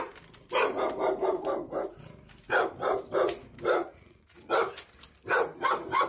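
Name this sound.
dog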